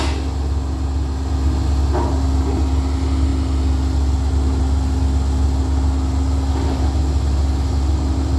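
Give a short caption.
Komatsu hydraulic excavator running with a steady low diesel drone as it swings, with sharp clanks now and then from the bucket and rock.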